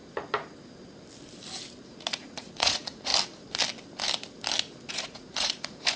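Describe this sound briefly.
Hand pepper mill grinding over a pot of broth.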